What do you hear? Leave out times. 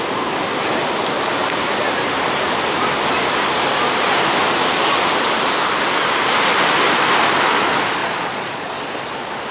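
Twin-engine F-18 jet passing overhead.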